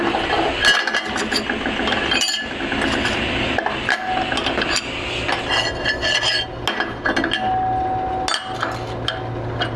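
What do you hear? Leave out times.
Metalworking on steel parts: hand tools clinking, knocking and scraping.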